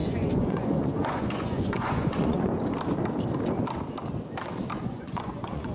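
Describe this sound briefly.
Paddleball rally: a Big Blue rubber ball struck back and forth with paddles and smacking off the wall, a string of sharp, irregular knocks, with sneakers scuffing on the court.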